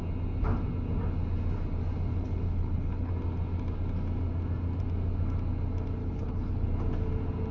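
Docked roll-on/roll-off ferry's engines running with a steady low rumble, with a single knock about half a second in.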